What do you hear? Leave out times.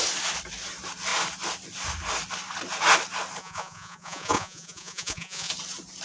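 Foam pad and fabric cover rustling and rubbing as the foam is worked into a striped fabric cat-bed cover by hand, irregular, with a few sharper knocks.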